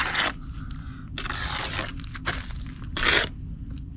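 Brick and steel trowel scraping against wet mortar as a brick is bedded down and trimmed to the line, in about four short scrapes.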